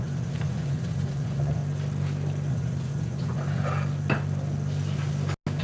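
Steady low hum of a quiet kitchen, with one light click about four seconds in as the sandwich and board are handled.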